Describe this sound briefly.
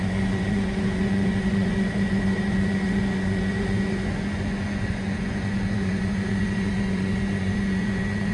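Heavy diesel truck engine rumbling while a reversing alarm beeps on and off.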